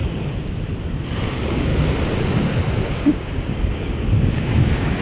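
Small surf waves washing onto a sandy beach, with wind buffeting the microphone.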